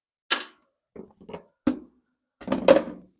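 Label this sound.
power drill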